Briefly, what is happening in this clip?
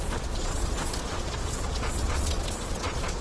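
Light rain falling steadily, with scattered faint, irregular taps of drops.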